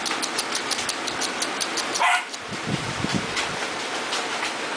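A Pembroke Welsh Corgi puppy gives one short, sharp yip about two seconds in, over light rapid ticking in the first couple of seconds and a few soft knocks just after.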